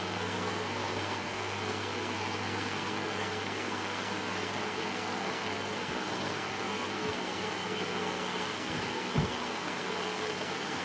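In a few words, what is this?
machine hum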